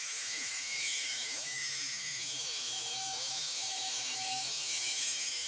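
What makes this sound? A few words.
angle grinder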